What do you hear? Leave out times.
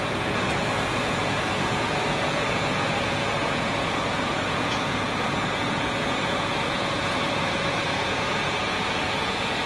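Steady, even roar of a blown-film extrusion line running in production, with a few faint steady tones through it.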